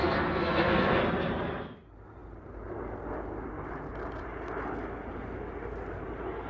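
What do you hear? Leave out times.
Turbofan jet noise from a formation of three Aero L-39 Albatros jet trainers flying past: a dense roar that swells, with a high whine sliding down in pitch as they pass.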